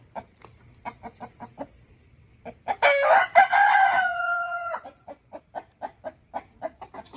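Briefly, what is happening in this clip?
Backyard chickens: a rooster crowing several times.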